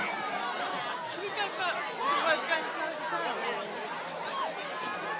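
Crowd chatter: many people talking at once, their voices overlapping, with no single speaker standing out.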